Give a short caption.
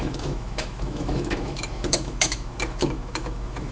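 Irregular small clicks and taps of a screwdriver and metal probe parts being handled on a workbench, over a steady low hum.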